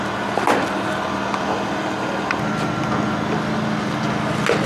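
A baseball popping sharply into a glove twice, about four seconds apart, the first under a second in and the second near the end, over a steady engine-like hum.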